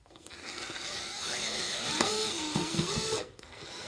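DeWalt DCF682N1 8V gyroscopic cordless screwdriver running at low, varying speed on a switch-plate screw. Its motor whine steps up and down in pitch, stops about three and a half seconds in, then starts again briefly near the end.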